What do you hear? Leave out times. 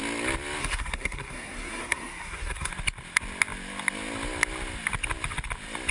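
Dirt bike engine revving up and down repeatedly as it is ridden over a rough forest trail, heard from a helmet-mounted camera. Steady low rumble on the microphone, with frequent knocks and rattles from the bumpy ground.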